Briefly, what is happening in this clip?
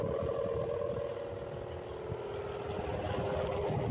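Bamboo bow hummer (sendaren) on a flying kite humming in the wind.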